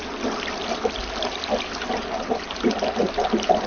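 Running water trickling and splashing steadily, with many small irregular drips and gurgles.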